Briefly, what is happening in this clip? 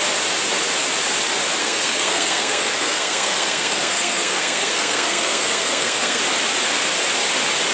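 Rapids and waterfall water rushing over granite boulders in a steady, even roar, with a thin high note running through it.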